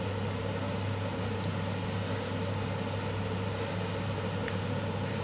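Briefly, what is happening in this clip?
A steady low mechanical hum with an even hiss over it, unchanging throughout, with a couple of faint small ticks.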